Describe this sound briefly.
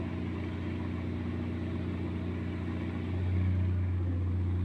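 A boat's engine running with a steady low drone.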